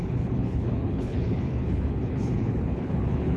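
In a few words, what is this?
metro train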